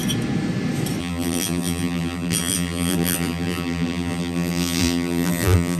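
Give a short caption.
Steady low rumble.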